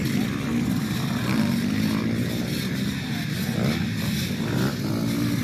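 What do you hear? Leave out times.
Several motocross bikes racing, their engines revving up and down as they come down a hill and turn, the pitch rising and falling.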